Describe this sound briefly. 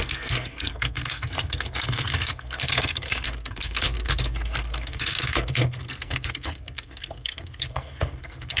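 Hard plastic Tobot transforming toy car being folded into its robot form by hand: irregular clicks and snaps as joints turn and panels lock into place.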